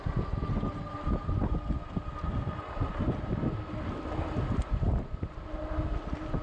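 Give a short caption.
Wind buffeting the microphone of a camera on a moving fat-tire e-bike, a constant irregular low rumble and flutter. A faint steady high whine runs underneath.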